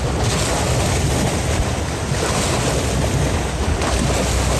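Small waves washing against a rocky shoreline, with two surges about half a second in and about four seconds in, under a steady rumble of wind on the microphone.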